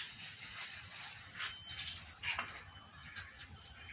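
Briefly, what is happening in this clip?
Steady, high-pitched drone of insects shrilling outdoors, with scattered faint clicks and ticks over it.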